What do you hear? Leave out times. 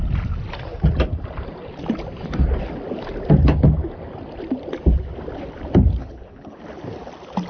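Kayak paddling: a double-bladed paddle dipping and pulling through the water stroke after stroke, with splashes, drips and sharp little clicks.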